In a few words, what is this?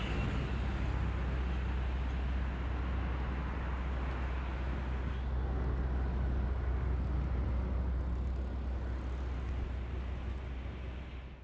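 diesel train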